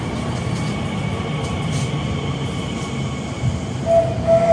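Elizabeth line Class 345 electric train standing at the platform, its onboard equipment giving a steady hum with a faint high whine. Near the end, a single steady tone sounds for a little over a second.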